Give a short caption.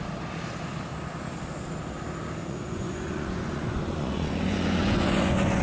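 Diesel truck coming along the highway and passing by.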